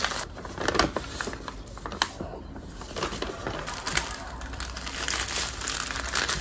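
Crinkling and rustling of plastic film and paper handled by hand: clear wrap peeled off a rolled paper chart, the paper sheet unfolded, then a bundle of small plastic bags of diamond-painting drills handled, with many irregular sharp crackles.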